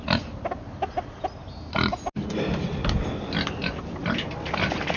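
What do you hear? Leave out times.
A pig grunting and oinking, with many short sharp rattles from a steel-mesh utility cart being pulled over rough ground.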